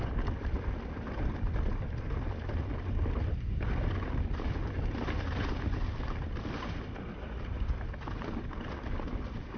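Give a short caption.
Fast mountain bike descent over a rocky trail: wind rushing over the GoPro's microphone, with tyres rumbling over rock and frequent clattering knocks and rattles from the bike.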